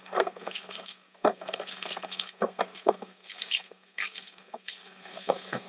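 Hands splashing and swishing altari radishes through water in a stainless steel sink bowl, with irregular drips and splashes as bunches are lifted out into a colander. A faucet starts running near the end.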